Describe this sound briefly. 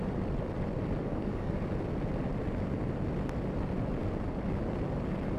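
BMW motorcycle running at a steady road speed: a constant low engine hum under a loud, even rushing noise of wind and road.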